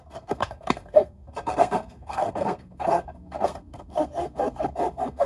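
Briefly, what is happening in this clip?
Hands rubbing and squeezing filled latex balloons.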